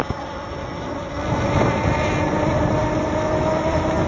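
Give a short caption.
Rear-wheel hub motor of a DIY electric bike whining steadily under power as the bike rides along.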